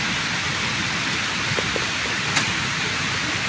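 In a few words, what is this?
machete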